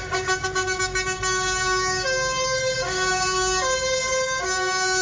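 Two-tone horn: a steady note for about two seconds, then alternating between a low and a higher note roughly every 0.8 seconds, like a hi-lo siren, cutting off abruptly near the end. Tractor engines run steadily underneath.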